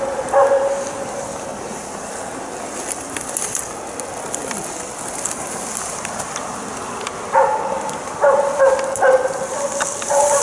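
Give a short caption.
Jämthund (Swedish elk hound) barking in quick runs of three to five barks with pauses between: bay barking (ståndskall), the dog holding a moose at bay.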